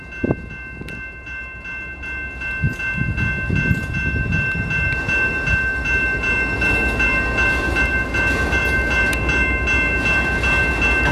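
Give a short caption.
Canadian Pacific autorack freight cars rolling past.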